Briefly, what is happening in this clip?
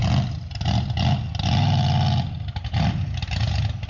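Mud truck's 383 stroker small-block Chevy V8 running hard under load, pulling a heavy gooseneck trailer. The engine revs with brief dips in its sound again and again.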